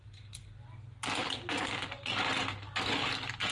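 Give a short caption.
Cockle shells clattering against one another and the sides of a stainless steel pot as they are stirred in boiling water to open them.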